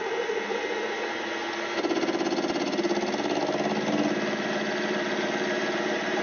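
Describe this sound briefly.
Small metal lathe running with a roughing end mill in its chuck, milling a metal part fed in from the tool post: a steady machine whir with cutting noise.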